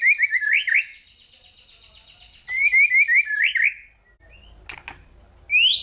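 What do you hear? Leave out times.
White-rumped shama (murai batu) singing in short phrases of rapid whistled notes with brief pauses between them.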